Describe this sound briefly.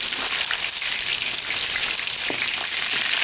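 Battered mud shrimp deep-frying in a wok of hot oil: a steady, dense sizzle.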